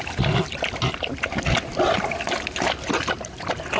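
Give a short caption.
Several animals noisily lapping and slurping milk, a steady run of wet smacking and sloshing sounds with the odd grunt.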